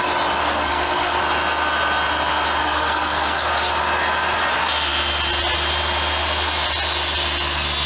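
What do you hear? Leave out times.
Corded circular saw ripping a long pine board lengthwise, its motor running steadily under load.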